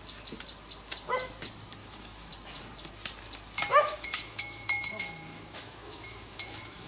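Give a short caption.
Steady high-pitched drone of insects.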